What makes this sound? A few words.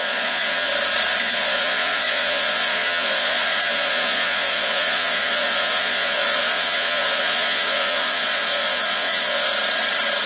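milling machine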